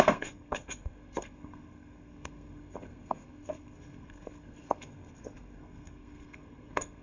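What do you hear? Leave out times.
Kitchen knife slicing a tomato on a plastic cutting board.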